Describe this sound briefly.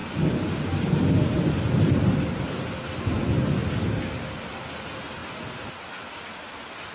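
Steady rain with thunder.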